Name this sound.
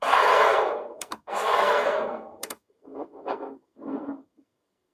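magnetic balls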